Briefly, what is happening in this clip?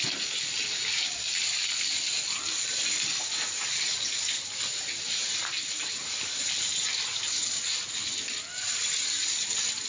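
Water from a hose spraying onto a red Brahman cow's wet coat, a steady hiss throughout.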